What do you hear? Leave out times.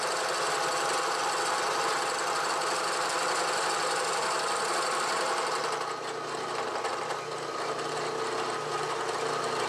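A milling machine's gear cutter cutting a tooth space in a steel gear blank held in a dividing head, making a loud, steady cutting noise.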